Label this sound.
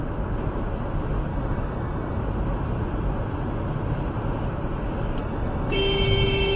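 car horn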